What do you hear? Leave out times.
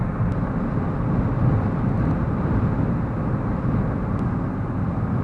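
Steady low rumble of road and engine noise inside the cab of an ambulance-conversion RV cruising on a highway.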